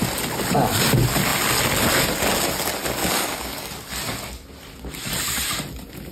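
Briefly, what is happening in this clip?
Plastic shipping wrap and a large cardboard box being handled and torn open.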